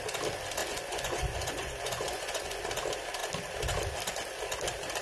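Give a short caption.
Sewing machine running fast for hand-push (free-motion) embroidery, the needle stitching through fabric held in a hoop: a faint, rapid, even clatter with low rumbles now and then.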